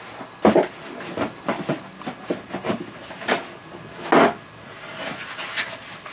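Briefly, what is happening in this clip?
DVD box-set cases being handled and set down: a series of irregular knocks and rubbing sounds.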